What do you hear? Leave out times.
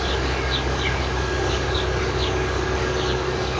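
Small birds chirping: many short, high chirps repeated throughout, over a steady low hum.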